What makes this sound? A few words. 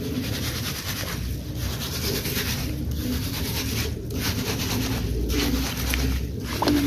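pigeon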